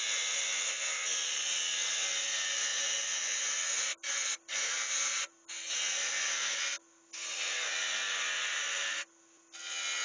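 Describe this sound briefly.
A gouge cutting a spinning oak lid on a wood lathe.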